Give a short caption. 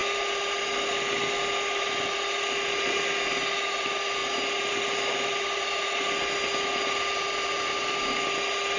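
Electric hand mixer running steadily, its beaters whipping egg whites with cream of tartar into meringue in a plastic bowl.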